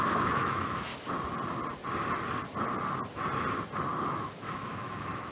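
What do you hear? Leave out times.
Rapid, heavy breathing.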